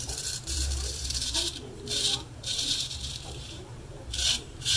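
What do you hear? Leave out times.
Straight razor scraping through lathered stubble on the neck, in about six short strokes that rasp faintly.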